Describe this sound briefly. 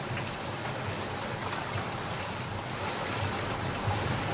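Steady, heavy rain falling, an even hiss of countless drops.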